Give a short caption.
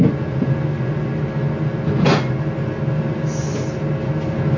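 Aicook air fryer oven running with a steady hum as it preheats, with four sharp knocks and clunks spread through.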